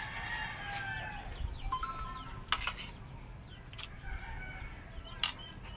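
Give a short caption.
Chickens.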